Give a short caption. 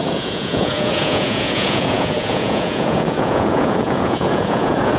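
Rough, wind-driven surf breaking and washing over a rocky shore, with strong wind buffeting the microphone.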